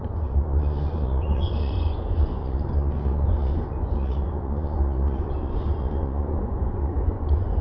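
Outdoor background: a steady low rumble of wind on the microphone, with faint bird calls in the distance.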